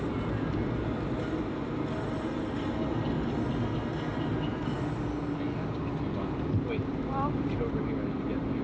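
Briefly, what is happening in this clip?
Road and engine noise heard inside a moving car's cabin: a steady rumble and hiss.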